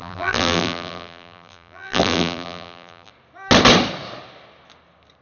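Honor guard rifle volley salute: three loud volleys about a second and a half apart, each ringing out with an echo after it. This is the traditional three-volley salute.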